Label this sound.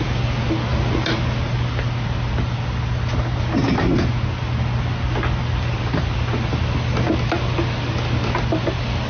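hand tools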